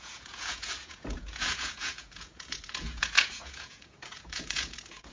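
Irregular scratchy rubbing and rustling as a foam tombstone decoration is pressed and shifted against a closet door, held on with Velcro strips, with a couple of soft bumps.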